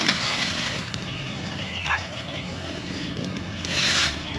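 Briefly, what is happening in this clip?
Small birds chirping in the background.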